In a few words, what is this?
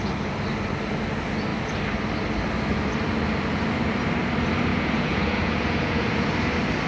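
diesel engine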